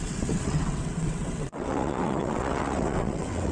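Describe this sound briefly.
Wind rushing over the microphone with a vehicle's engine running while travelling along a rough village road.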